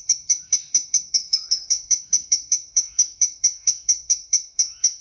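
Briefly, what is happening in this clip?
Fischer's lovebird calling.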